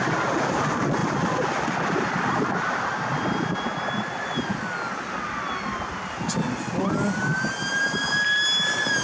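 An emergency vehicle siren in wail mode, sweeping slowly up and down in pitch over the rumble of passing road traffic. About seven seconds in it climbs sharply, holds high, then slides steadily down near the end.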